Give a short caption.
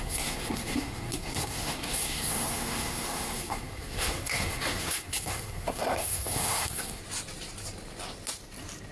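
Box cutter slicing packing tape on a cardboard box, with short scrapes, sharp clicks and cardboard flaps being handled.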